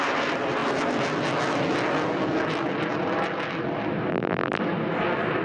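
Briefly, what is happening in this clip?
Eurofighter Typhoon FGR4 fast jet's twin EJ200 turbofan engines, loud and steady jet noise with a ragged crackle throughout, as the fighter flies a tight banking display turn.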